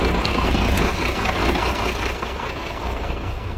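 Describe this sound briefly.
Volvo FM9 truck's six-cylinder diesel engine running steadily at idle.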